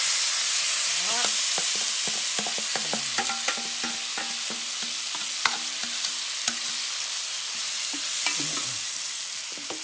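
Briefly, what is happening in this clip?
Marinated beef chunks sizzling as they hit hot butter in a pot, being seared so the meat firms up.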